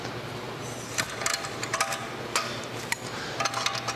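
Irregular metallic clicks and knocks of hand tools on steel as a homemade bolt-and-nut rivnut setting tool is worked loose from a freshly set rivnut in sheet metal held in a vise. A steady low hum runs underneath.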